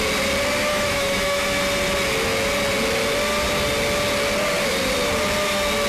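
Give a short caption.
Loud, steady whine of the RC Leading RC126's small electric motors and propellers in flight. It is two close pitches that drift slightly up and down with the throttle.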